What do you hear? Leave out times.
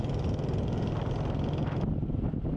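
Motorcycle engine running steadily at road speed, with wind rushing over the microphone.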